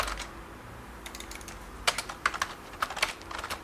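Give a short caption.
Computer keyboard typing: irregular runs of quick keystrokes with short gaps between them.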